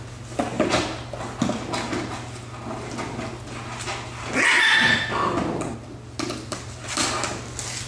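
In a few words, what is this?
puppy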